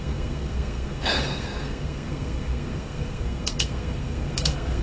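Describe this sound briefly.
Computer mouse clicking quietly.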